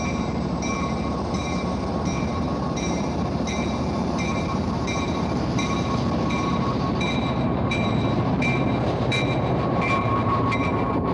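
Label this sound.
train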